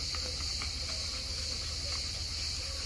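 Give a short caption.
Steady, high-pitched buzzing chorus of insects, typical of cicadas, over a low steady hum.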